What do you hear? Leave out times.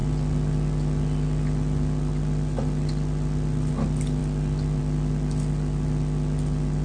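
Steady mechanical drone of a running motor, holding one pitch.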